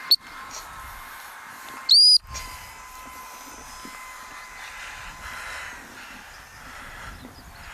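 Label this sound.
dog whistle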